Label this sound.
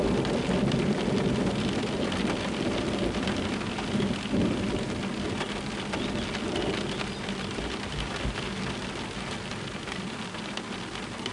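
thunderstorm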